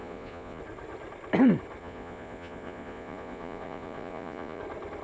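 Yamaha SZ motorcycle's single-cylinder four-stroke engine running steadily. About one and a half seconds in, a single short, loud call with a falling pitch cuts across it.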